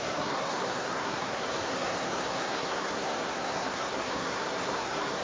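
Fast-flowing stream rushing over rocks in riffles, a steady, even rush of water.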